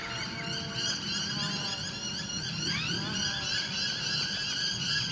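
Outdoor ambience of several birds calling, with many short chirps and whistles and a few longer held notes in the first couple of seconds, over a steady high background.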